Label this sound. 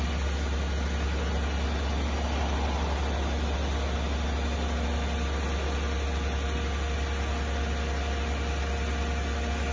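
truck engine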